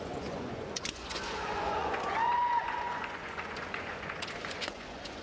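Kendo bout: sharp clacks of bamboo shinai knocking together, a pair about a second in and a quick cluster near the end, with a fencer's drawn-out, high kiai shout in the middle as the loudest sound.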